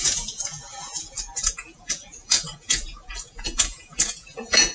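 A thin, freshly fried crepe torn apart by hand over a ceramic plate: an irregular run of crackles and light clicks, with a sharper, louder click near the end.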